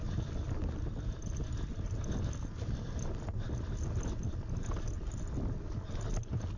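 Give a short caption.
Mountain bike riding fast down a rough forest trail, heard through an action camera's microphone: heavy wind buffeting and tyre rumble, with frequent sharp clicks and rattles from the bike over rough ground.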